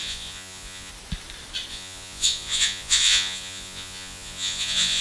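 Plastic parts bags crinkling and rustling in the hands, with a few sharp clicks and clinks of the bagged parts near the middle, the loudest about three seconds in.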